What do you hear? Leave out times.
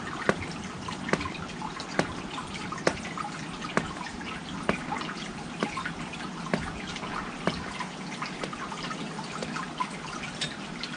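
Small tiered garden water fountain trickling.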